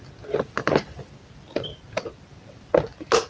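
Scissors snipping through toy packaging: a scattered run of short, sharp clicks and snips, the loudest about three seconds in.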